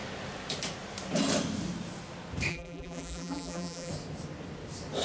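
KONE hydraulic elevator in operation, heard from inside the car: a steady low hum with several knocks and clunks, the loudest about a second in.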